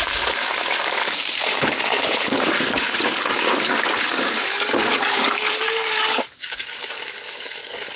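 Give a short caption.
Water running steadily with a few knocks and clicks.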